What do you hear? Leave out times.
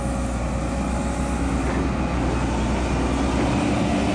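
Backhoe loader's engine running steadily under load while its bucket digs into sandy soil, a loud continuous low drone.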